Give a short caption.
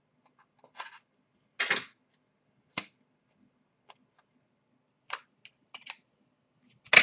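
Light clicks and metallic clatter as small metal heatsink retention brackets are unclipped from a laptop motherboard and set down on the desk.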